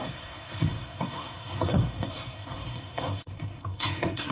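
Seasoned vegetables sizzling in a frying pan as they are stirred with wooden chopsticks, which knock against the pan, loudest about two seconds in. After an abrupt cut, chopsticks clink against a stainless steel pot.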